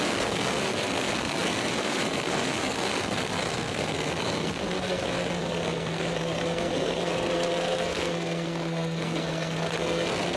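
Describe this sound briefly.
Caterham SP/300.R race car's engine heard from the open cockpit at speed on track.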